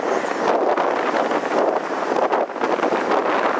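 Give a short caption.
Boeing 777 jet engines at takeoff power: a steady, loud roar, mixed with wind buffeting the microphone.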